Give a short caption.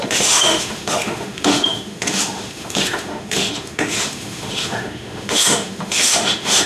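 Metal spatula stirring and scraping thick mashed taro leaves around a kadai.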